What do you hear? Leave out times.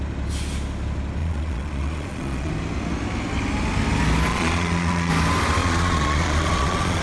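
2014 Gillig Low Floor BRT transit bus idling.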